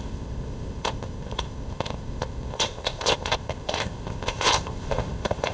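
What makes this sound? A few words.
cassette recorder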